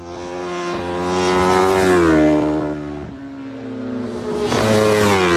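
Two racing motorcycles pass flat out one after the other, about three seconds apart. Each engine note swells as the bike approaches and drops in pitch as it goes by.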